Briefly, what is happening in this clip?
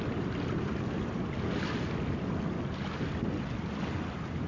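Wind rumbling on the microphone, a steady low noise with no clear engine tone.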